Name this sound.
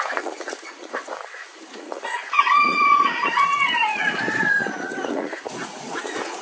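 rooster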